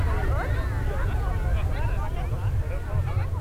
Düsseldorf, am Schürberg, Schlittenbahn - düsseldorf, am schürberg, schlittenbahn
Auf der schlittenbahn, vorbeifahrende Rodler und den Hang wieder hinauf ziehende Kinder und Erwachsene
soundmap nrw - topographic field recordings, listen to the people
12 January 2009, 16:35